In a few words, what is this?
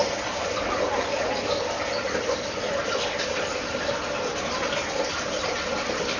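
aquarium water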